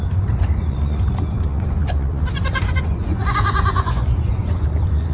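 Goats bleating with a quavering call: a faint one about two and a half seconds in and a louder one about three and a half seconds in, over a low steady rumble and scattered clicks.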